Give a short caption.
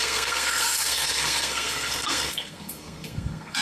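Marinated chicken sizzling in hot oil in a kadai as it is stirred with a wooden spatula.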